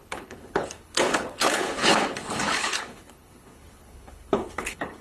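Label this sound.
cordless drill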